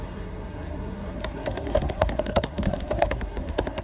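Typing on a computer keyboard: a quick run of key clicks starting about one and a half seconds in.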